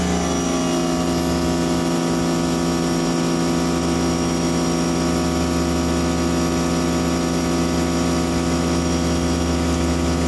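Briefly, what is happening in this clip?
Sun Joe SPX3000 electric pressure washer starting up.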